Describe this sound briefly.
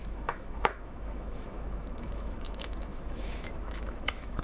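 Close-miked biting and chewing of crab: irregular crunches and sharp clicks as shell and flesh are bitten, with wet mouth sounds, over a steady low hum.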